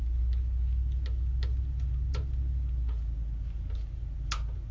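Light metallic clicks at irregular intervals, roughly one a second, from hand tools working on hose clamps, with a sharper click near the end, over a steady low hum.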